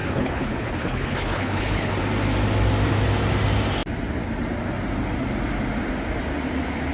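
Steady low background rumble and hiss with a low hum, changing abruptly to a slightly different steady noise about three and a half seconds in.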